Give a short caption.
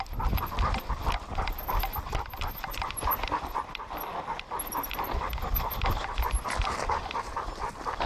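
A dog running hard on a dirt trail, panting rapidly, with a fast, continuous patter of its paws on the ground, heard close up from a camera strapped to the dog.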